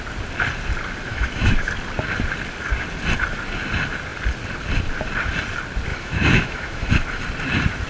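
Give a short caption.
Stand-up paddleboarding on the sea: water lapping and splashing around the board and paddle, with irregular low thumps and wind buffeting the microphone.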